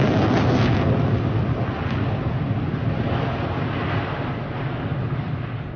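Jet noise from an F-22 Raptor's twin Pratt & Whitney F119 afterburning turbofans. It is loud and crackling at first, then fades steadily from about a second in as the jet flies away, the high end dropping out first.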